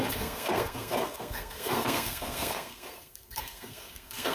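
A cleaning rod being run through the barrel of a Henry Classic lever-action .22 rimfire rifle: several short, irregular scraping strokes.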